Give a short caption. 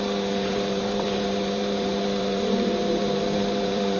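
Steady electrical hum made of several constant tones over a low hiss, with a few faint soft knocks now and then.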